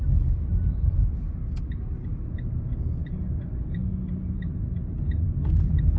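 Car cabin rumble from engine and road noise as the car drives, steady throughout, with faint light ticks at a regular pace in the middle.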